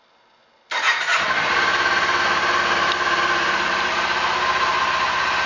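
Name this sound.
motorcycle engine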